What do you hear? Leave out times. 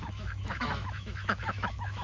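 A flock of domestic ducks, Pekins and Pekin–mallard mixes, quacking in many short overlapping calls.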